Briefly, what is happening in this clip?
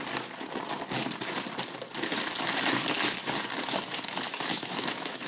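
Grey plastic mailer bag crinkling and crackling as it is handled and torn open by hand, with a few louder crackles along the way.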